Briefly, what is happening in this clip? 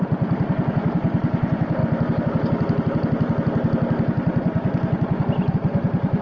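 Motorboat engine running at a steady cruising speed, a fast even pulsing of its exhaust beats with no change in pace.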